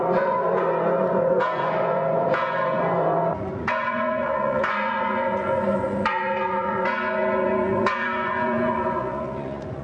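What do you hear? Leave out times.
Church bells ringing.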